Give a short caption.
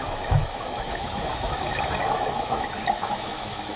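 Underwater sound through a diving camera's housing.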